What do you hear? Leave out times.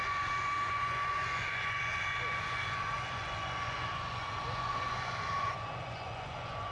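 A replica Royal Aircraft Factory S.E.5a biplane's propeller engine running at low power as the aircraft comes in to land on grass and rolls out.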